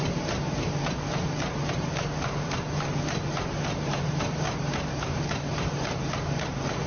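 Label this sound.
treadmill footsteps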